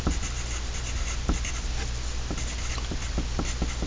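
Graphite pencil writing on paper: a soft scratching broken by many small, irregular ticks as the letters are formed.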